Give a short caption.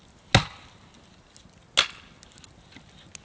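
Axe chopping into an upright wooden pole.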